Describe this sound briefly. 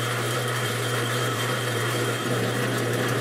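Metal lathe running with its chuck spinning while a parting tool cuts through stainless steel hex bar to part off a nut: a steady motor hum under an even cutting hiss, starting abruptly a moment in.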